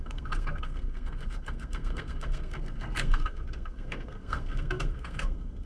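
Rapid clicking and rattling of control-board wires and spade connectors being handled and pushed on inside a sheet-metal air-handler cabinet, densest about a second to three and a half seconds in, over a steady low hum.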